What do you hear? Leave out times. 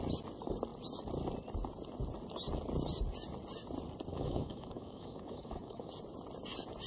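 A feeding flock of red-browed finches giving many short, very high-pitched peeping calls, overlapping in quick irregular bursts, over a soft scratching patter of birds pecking and shuffling in the scattered seed husks.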